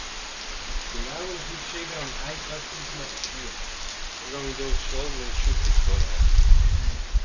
H4Z, much rain, wooden house, wind